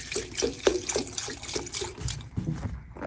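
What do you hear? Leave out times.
Lacquer thinner poured into a glass jar over metal furniture casters.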